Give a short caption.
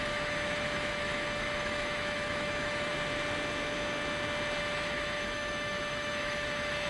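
Electric motor and propeller of a Skywalker FPV plane, heard close up from on board. The whine rises quickly as it is throttled up for takeoff and holds at high power.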